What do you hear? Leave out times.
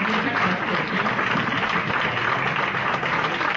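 Audience applauding: a long, sustained round of clapping that starts all at once.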